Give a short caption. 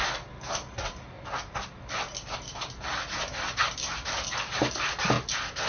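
Round paintbrush scrubbing paint into the fabric of a lampshade, a rapid run of short scratchy brush strokes.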